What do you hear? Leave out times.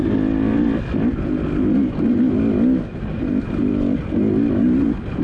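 Off-road motorcycle engine revving up and down again and again, its pitch rising and dropping with the throttle.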